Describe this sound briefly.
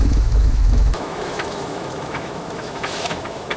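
1982 Peugeot 505 GR Estate's two-litre four-cylinder petrol engine heard from inside the cabin, pulling away and accelerating, its pitch rising as it picks up speed.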